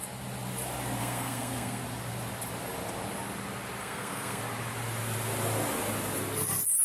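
Steady road-vehicle and traffic noise with a low engine hum, swelling about half a second in. A brief high hiss comes near the end, and then the sound cuts off suddenly.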